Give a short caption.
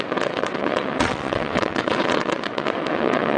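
Luigi Di Matteo aerial fireworks display firing a continuous barrage: shells bursting one after another, with many sharp bangs over a dense, unbroken wash of noise.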